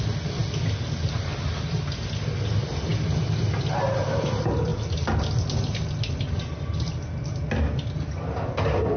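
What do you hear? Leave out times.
Kitchen faucet running onto spinach leaves being rinsed in a colander in the sink.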